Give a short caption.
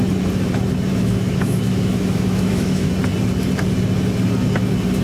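Cabin noise inside an Airbus A330-300 taxiing, its Rolls-Royce Trent 700 engines near idle: a steady low hum and drone, with faint light clicks now and then.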